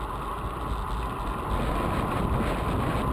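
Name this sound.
wind noise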